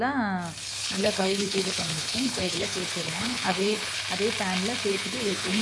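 Fresh gongura (sorrel) leaves hitting hot oil in a non-stick pan and frying, the sizzle starting suddenly about a second in and holding steady. A low pitched sound that rises and falls, like humming, runs under it.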